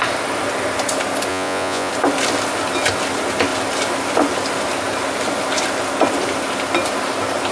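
Silicone spatula stirring shredded zucchini and beaten egg in a glass mixing bowl. It makes soft, irregular ticks as the spatula knocks against the glass.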